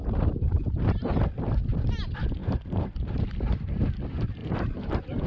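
Husky's paws thudding on packed dirt in a quick steady rhythm as she trots and runs, heard through a camera harness on her back with fur and strap rubbing on the mount. A brief high wavering cry about halfway through.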